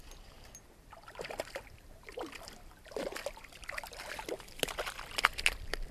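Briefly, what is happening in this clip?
Small trout splashing at the water's surface as it is reeled in to the bank.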